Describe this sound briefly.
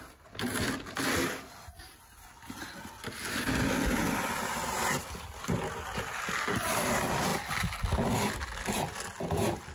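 Snow shovels scraping and pushing wet slush along a concrete driveway, in long strokes with short pauses between them.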